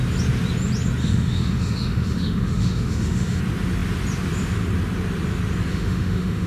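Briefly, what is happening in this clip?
A steady low machinery drone.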